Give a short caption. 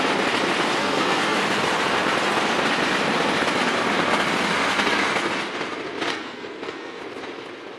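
Freight train of container and tank-container wagons rolling past, wheels clattering over the track.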